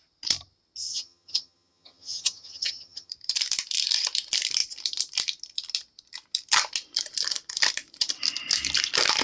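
Light taps and clicks, then, about three seconds in, a foil Pokémon booster-pack wrapper being crinkled and torn open, a dense crackling that runs on to the end.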